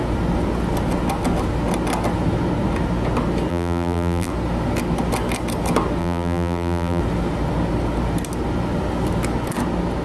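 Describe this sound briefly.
Chinchilla gnawing on a cholla wood chew stick: irregular runs of small sharp crunching clicks with pauses in between, over a steady background hum.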